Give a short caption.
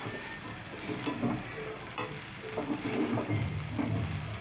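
Metal spatula stirring and tossing flattened rice in a kadai, with irregular knocks and scrapes of the spatula against the pan over a frying sizzle.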